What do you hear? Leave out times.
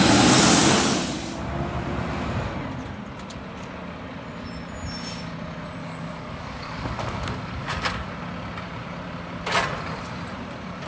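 Diesel engines of Mack garbage trucks with Heil automated side loaders.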